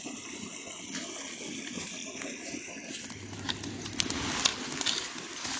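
A steady outdoor hiss, then from about halfway in, irregular sharp crackles and snaps of a small twig fire being stoked with a stick among dry sticks and grass.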